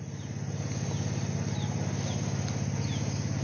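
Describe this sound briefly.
A few short knocks.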